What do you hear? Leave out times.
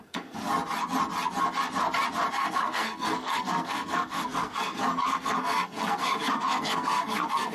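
Hand file rasping in quick, even back-and-forth strokes across a cast brass long-rifle butt plate held in a vise, filing out pits in the rough casting.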